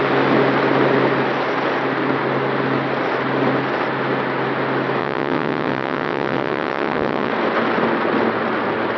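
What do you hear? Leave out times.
Wind rushing past an RC plane's onboard camera, with the steady hum of its electric motor and propeller.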